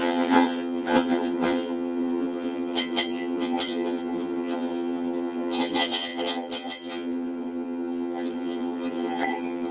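Metal fittings and tools clinking in sharp clusters as the water connections behind a floor-mounted toilet are worked on. The densest, loudest run of clinks comes just past the middle, over a steady low hum.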